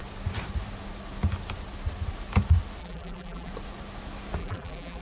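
A few scattered, irregular clicks of computer keys, the loudest about halfway through, over a faint steady hum.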